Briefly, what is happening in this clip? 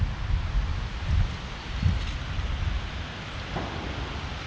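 Wind moving through trees: a steady rustle of leaves.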